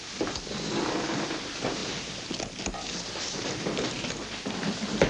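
Bags being picked up and handled, with faint knocks, rustles and footsteps, over a steady hiss.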